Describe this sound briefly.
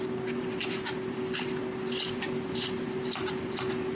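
Chef's knife slicing carrot and onion on a wooden cutting board.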